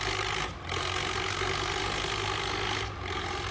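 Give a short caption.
Vintage farm tractor engine running hard at a steady pitch while pulling a weight-transfer sled, with three brief dips in loudness.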